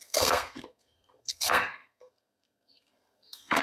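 Kitchen knife chopping through onion onto a cutting board: three separate sharp chops.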